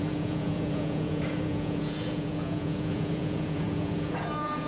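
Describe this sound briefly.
5-axis CNC router's HS 652 spindle milling curved wooden stair-handrail blocks, a steady machine hum with cutting noise.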